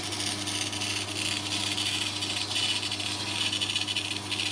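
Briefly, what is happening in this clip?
Band saw running with a steady motor hum, its blade cutting a curved line through a wooden board with a continuous hiss of the cut.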